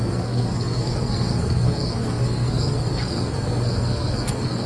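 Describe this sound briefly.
Crickets chirping in an even, pulsing chorus over a low steady hum.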